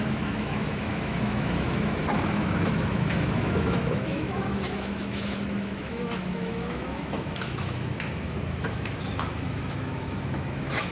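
Shop-counter ambience: a steady low hum with faint voices in the background, a thin plastic carrier bag rustling and crinkling about four and a half to five and a half seconds in, and a couple of sharp clicks.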